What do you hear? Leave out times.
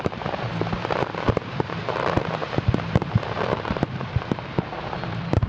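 Daytime fireworks finale: many shells bursting at once, with a dense crackling from crackle stars and many sharp bangs scattered through it.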